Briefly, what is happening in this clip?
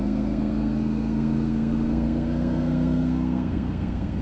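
Triumph Tiger 900 Rally Pro's three-cylinder engine pulling the bike along.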